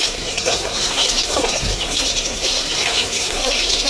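Hot oil sizzling and crackling in a karahi around hard-boiled eggs as they finish frying, with a few light clicks as a metal spoon lifts them out.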